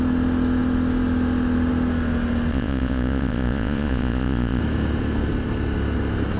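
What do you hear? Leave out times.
Can-Am Outlander XMR 1000 ATV's V-twin engine running under way on a gravel trail.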